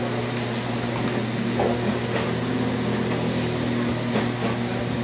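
Steady low machine hum, as from an air conditioner or cooler running in a small room, with a few faint soft clicks of someone chewing pizza.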